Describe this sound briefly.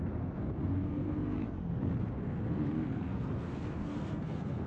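2020 Honda CRF450R's single-cylinder four-stroke engine under hard riding, its pitch rising and falling with the throttle and dropping off briefly a few times. Wind buffets the helmet-mounted microphone.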